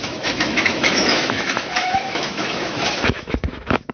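Sectional garage door rolling open, its rollers rattling in the tracks, followed by a few sharp knocks near the end.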